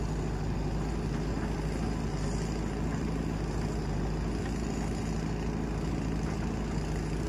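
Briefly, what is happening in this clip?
JCB 3DX backhoe loader's diesel engine running steadily while its backhoe arm works, a constant even drone.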